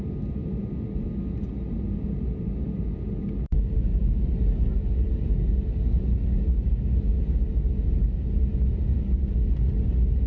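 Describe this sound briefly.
Airbus A320 cabin noise while taxiing: a steady engine hum and rumble with a faint high whine.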